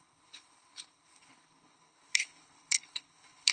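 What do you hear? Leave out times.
Sharp plastic-and-metal clicks and snaps from a black handgun and its magazine being handled, with a round pressed into the magazine.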